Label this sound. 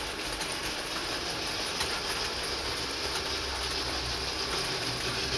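model train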